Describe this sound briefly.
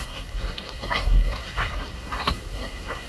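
Close-up chewing of a soft mouthful of braised fish and aged kimchi.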